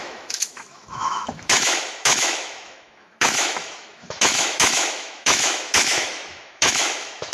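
Shot timer beeps once, then a pistol fires about ten quick shots, many in close pairs, with a bang and a short echo on each.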